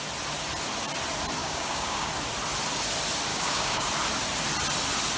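Typhoon Jebi's wind and heavy rain, a steady rushing noise with no let-up.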